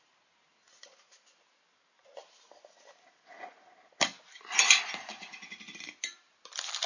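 Lid of a metal watch tin being worked off: faint ticks, then a sharp metallic click about four seconds in, scraping as the lid comes away, and another click. Near the end comes dense crinkling of plastic wrapping.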